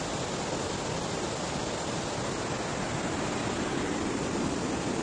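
Steady rushing of a mountain stream cascading over rock slabs and a small waterfall.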